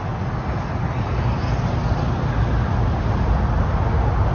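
Steady noise of sleet falling, with a heavy, even rumble underneath and no breaks.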